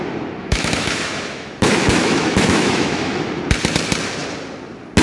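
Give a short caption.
A 25-shot, 200-gram Thunder God fanned salute cake firing shot after shot.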